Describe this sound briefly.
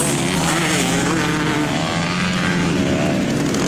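Several dirt bike engines running and revving on the track, their pitch repeatedly rising and falling as the riders accelerate and shift.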